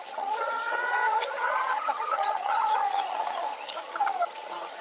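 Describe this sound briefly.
A flock of free-range hens, including re-homed ex-battery hens, clucking continuously, many calls overlapping.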